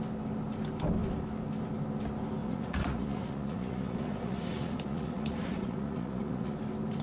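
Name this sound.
keyboard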